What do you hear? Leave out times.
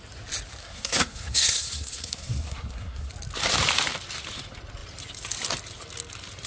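Rustling and scraping of a woven plastic sack and leaves around papaya fruit at close range, with wind buffeting the microphone.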